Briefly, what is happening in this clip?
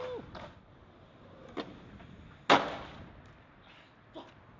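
Skateboard clattering on concrete: a series of sharp cracks and clacks as the board pops, lands and strikes the stairs and pavement.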